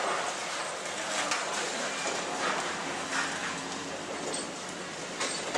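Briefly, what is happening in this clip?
Caterpillar long-reach demolition excavator breaking up a concrete building: concrete crunching and debris clattering down in a continuous crackle of small impacts, over the steady hum of the excavator's engine.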